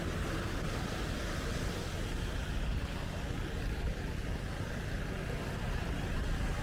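Steady din of road traffic mixed with ocean surf, with no single event standing out.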